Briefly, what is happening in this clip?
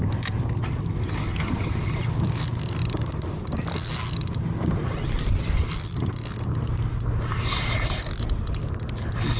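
Spinning reel being cranked fast with a dense run of clicking and rattling over a steady low hum, as a hooked Spanish mackerel is brought in to the kayak.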